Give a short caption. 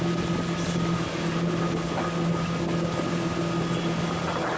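A motor running at a steady speed, giving a constant hum.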